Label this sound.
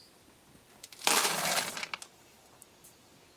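cat food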